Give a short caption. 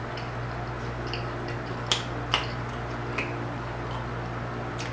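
Eating sounds from a fried chicken wing: scattered sharp crackles and wet clicks as the crispy wing is pulled apart by hand and chewed, over a low steady hum.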